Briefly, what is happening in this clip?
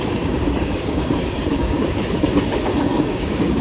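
Freight train cars rolling past close by, with steady wheel-on-rail noise.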